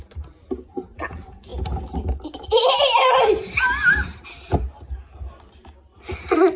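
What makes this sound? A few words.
laughter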